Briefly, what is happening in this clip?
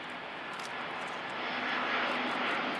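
Airbus A340-300's four CFM56-5C4 turbofan engines on final approach.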